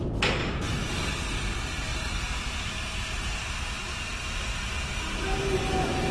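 A sink tap turned on about half a second in, then water running steadily into the basin with a low rumble underneath.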